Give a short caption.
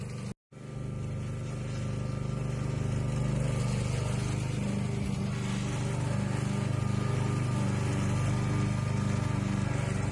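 Stiga ride-on lawn tractor's engine running steadily under load while mowing grass.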